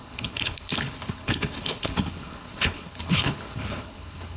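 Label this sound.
gearbox parts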